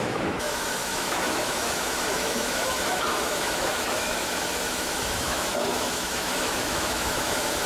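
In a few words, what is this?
steam locomotive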